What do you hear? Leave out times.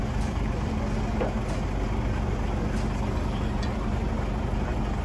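Large truck engine idling steadily, a low continuous hum.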